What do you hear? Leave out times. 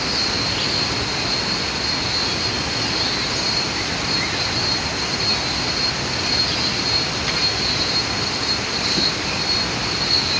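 Steady outdoor rushing noise with a constant high-pitched insect drone running through it.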